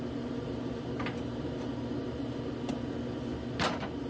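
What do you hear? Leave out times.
Plastic food processor bowl and parts being handled, with scattered clacks and knocks at irregular times. Under them runs a steady low hum.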